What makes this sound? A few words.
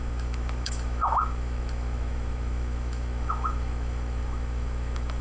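button clicks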